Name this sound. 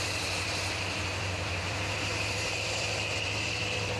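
vehicle engine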